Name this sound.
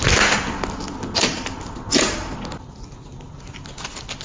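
slime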